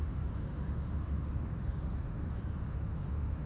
Punto Franco Vecchio, Trieste, Italy - night ambience with bats and crickets
in front of former stables, night ambience, crickets echoing in the empty building, clicks of bats
(SD702, NT1A AB)